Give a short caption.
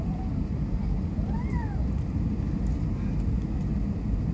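Airliner cabin noise on descent: a steady, even rush of engine and airflow heard from inside the passenger cabin.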